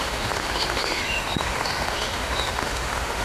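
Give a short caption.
Steady rain pattering on garden plants and grass. Scattered short, high chirping calls come and go over it, some in quick runs of three or four notes.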